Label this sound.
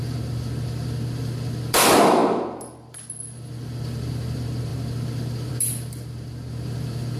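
pistol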